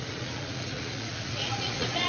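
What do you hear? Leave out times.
Indoor gym ambience.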